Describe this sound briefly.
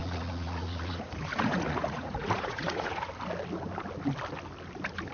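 Kayak paddles dipping and splashing in calm water.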